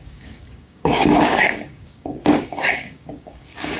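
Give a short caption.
A few quiet clicks.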